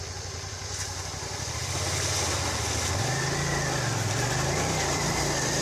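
Suzuki SV650's V-twin engine running as the motorcycle rides through a shallow creek toward the listener, growing steadily louder, its note rising and dipping with the throttle from about halfway. Water splashing off the wheels builds toward the end.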